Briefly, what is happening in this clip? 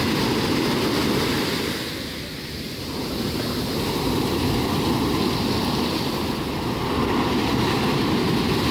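Sea waves breaking and surf washing up a sandy beach in a continuous rush.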